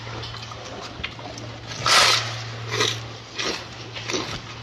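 Gorilla chewing a mouthful of lettuce in a few short bursts of mouth noise, the loudest about two seconds in, over a steady low hum.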